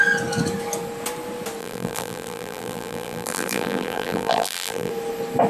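Steel parts knocked on a steel workbench: a sharp metallic clank about two thirds in and a lighter tap about a second later, as a square steel tube is set on a steel bracket. A brief faint scrape near the start and a steady faint hum lie underneath.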